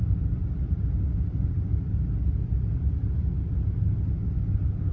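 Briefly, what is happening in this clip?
Steady low rumble aboard a container ship under way, with no distinct sound standing out above it.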